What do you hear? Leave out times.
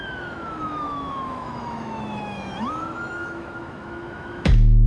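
A siren wailing in long sweeps, its pitch sliding down, jumping back up and falling again.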